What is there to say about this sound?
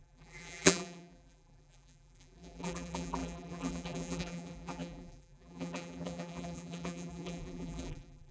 Rolling a suitcase on tiles
Suitcase rolling on tiles in an interior space. Recorded with a Zoom H6